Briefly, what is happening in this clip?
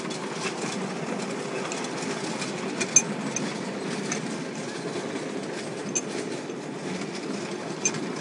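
Miniature railway passenger cars running along the track.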